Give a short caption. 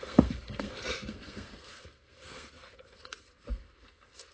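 Rustling and handling noises of coat fabric and a small puppy being picked up and held.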